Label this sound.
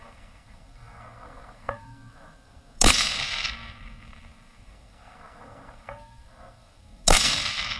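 rifle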